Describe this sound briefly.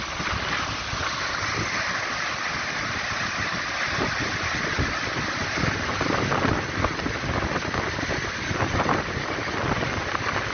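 Waterfall: white water pouring over rock in a steady, even rush.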